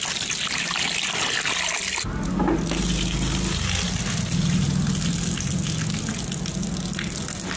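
Tap water gushing into a metal bowl of raw chicken pieces as they are washed by hand, with splashing. About two seconds in, the sound changes abruptly to softer, steadier running water with a low hum under it.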